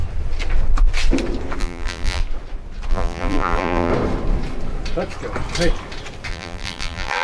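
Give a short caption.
Cattle loading into a steel stock trailer: hooves knocking and clattering on the trailer floor and the metal gates and panels rattling, in an irregular run of knocks.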